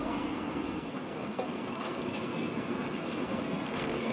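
A wide pot of water at a hard rolling boil over its burner, a steady rumbling bubble, with faint light rattles as bundles of thin dried wheat noodles (somyeon) are shaken into it from the bag.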